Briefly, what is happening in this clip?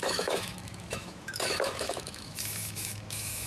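Aerosol spray paint cans hissing in many short stop-start bursts, giving way to longer, steadier spraying in the later part.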